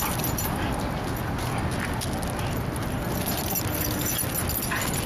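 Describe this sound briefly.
Dogs playing, with faint short whimpers and yips over a steady low outdoor rumble.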